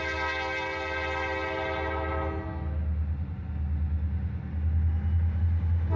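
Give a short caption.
EMD SD40-2 diesel locomotive's multi-chime air horn sounding the grade-crossing signal: long, long, short, long.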